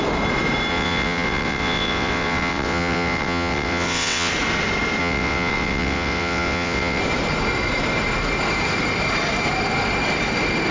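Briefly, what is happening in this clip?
Moscow metro 81-760/761 Oka electric train standing at the platform with its equipment giving a steady high whine, a faint beep repeating for a while.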